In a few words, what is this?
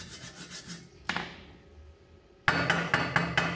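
wire brush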